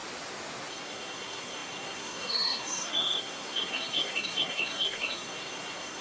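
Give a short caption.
Steady rush of river water spilling over a low dam weir into rapids.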